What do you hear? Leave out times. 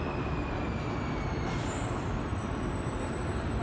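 Steady rumble and running noise of a moving vehicle, with a faint whine that falls slightly in pitch.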